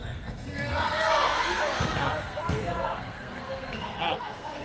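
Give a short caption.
Basketball game in a gym.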